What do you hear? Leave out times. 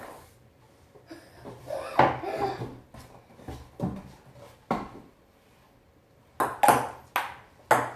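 Ping pong ball clicking on a kitchen table and off paddles during a rally.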